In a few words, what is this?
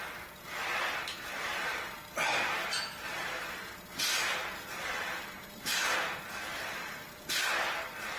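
breathing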